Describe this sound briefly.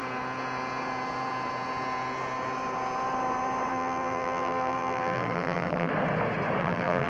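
A steady droning hum of several held tones.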